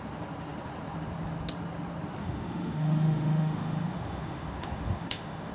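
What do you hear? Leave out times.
Cap of a small plastic baby oil bottle clicking as it is flipped open and shut.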